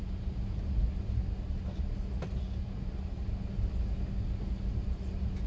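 Steady low rumble and hum inside an Airbus A380's cabin as the airliner rolls along the runway after touchdown, with a single sharp click about two seconds in.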